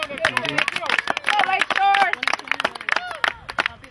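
Spectators clapping, with voices calling out over the applause.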